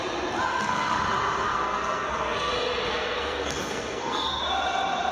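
Futsal match in a reverberant sports hall: players' shoes squeaking in long, high, held tones on the wooden court as they turn and slide, with the ball being played and voices in the hall.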